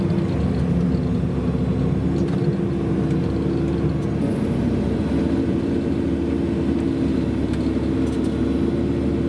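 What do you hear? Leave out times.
Heavy tractor's diesel engine heard from inside the cab while it drives over and compacts chopped maize on the silage clamp.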